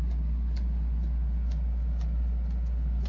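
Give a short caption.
A steady low hum at an even level.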